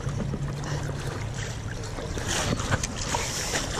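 River water sloshing and splashing around anglers wading thigh-deep, with a steady low wind rumble on the microphone and scattered small splashes throughout.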